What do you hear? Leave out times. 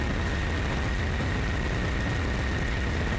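Helicopter in flight: a loud, steady rumble of engine and rotor with a constant high whine over it.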